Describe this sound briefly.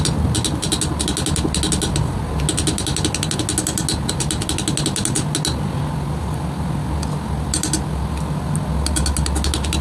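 Metal palette knife working thick acrylic paint.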